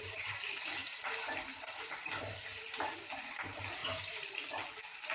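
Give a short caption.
Sliced onions sizzling as they fry in hot oil in a metal kadhai, with a metal spatula scraping and clicking against the pan now and then as they are stirred.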